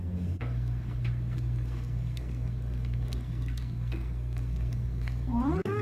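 Plastic spoon stirring sticky glue slime in a plastic tub, giving scattered small clicks and squelches. Underneath runs a steady low drone that shifts pitch under half a second in, and a rising tone comes near the end.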